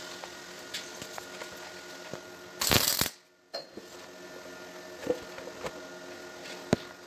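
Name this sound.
welder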